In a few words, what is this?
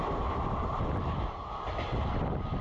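passing train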